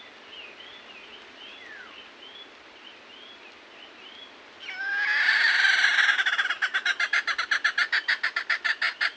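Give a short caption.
Red junglefowl (labuyo) calling.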